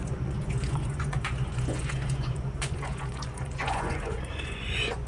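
Fingers squishing and mixing cooked rice with curry in a metal plate: soft wet squelches and small scattered clicks over a steady low hum.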